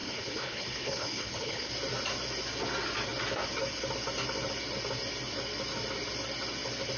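Kitchen faucet running steadily, its stream splashing into a plastic dishpan of water in a stainless steel sink. A few light clicks come about halfway through.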